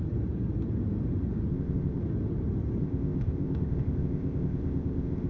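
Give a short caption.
Boeing 737-800 cabin noise, heard from a window seat over the wing: the CFM56 jet engines and rushing airflow make a steady, loud low rumble while the airliner is airborne on its approach pattern before landing.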